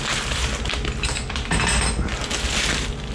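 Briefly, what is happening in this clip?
Plastic bag and bubble wrap crinkling and rustling as they are handled and pulled apart, in irregular bursts.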